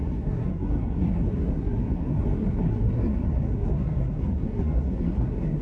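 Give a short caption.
Steady cabin noise of a Boeing 737 MAX in flight on its way down to land: the CFM LEAP-1B turbofans and rushing air make a constant rumble with a steady low hum.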